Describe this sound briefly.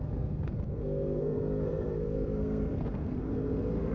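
Sport motorcycle engine heard from on board while riding. Its pitch climbs under acceleration and drops as the throttle is rolled off, several times over.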